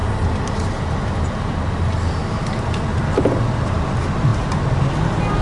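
Steady low rumble of a car heard from inside its cabin, with a short faint squeak about three and a half seconds in.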